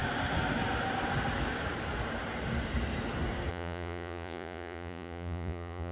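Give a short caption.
Chiba Urban Monorail suspended monorail train running: a steady rumble under a whine from its drive.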